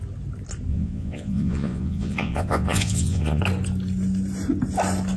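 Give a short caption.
Food being chewed and crunched close to the microphone, mixed with a few short, sharp calls from a Quaker parrot.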